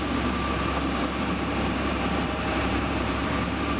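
Motorboat under way: a steady engine drone mixed with the rush of water from the wake.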